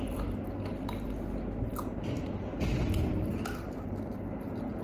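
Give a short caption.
Close-up chewing and biting of crispy fried chicken, with the crackle of torn skin and scattered short crunchy clicks, over a steady low background hum.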